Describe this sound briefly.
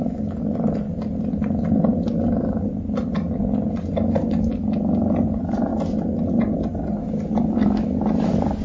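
Maine Coon cats purring steadily and close up, a continuous low rumble that swells and eases, with small clicks and rustles of fur and paws.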